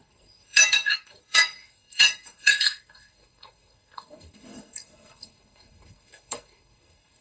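Metal spoon clinking against a plate four times in quick succession as rice is scooped up, each clink ringing briefly. Then soft, faint chewing of a mouthful of rice and chicken stew.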